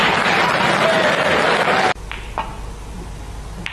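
Snooker crowd applauding a lucky pot, cut off abruptly about halfway through. Then comes a quieter hall with a couple of faint clicks, and near the end a single sharp click of a cue tip striking the cue ball.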